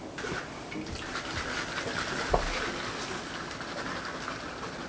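Eating noises from chewing soft pastry, with small clicks from handling the food, and a single thump about two and a half seconds in.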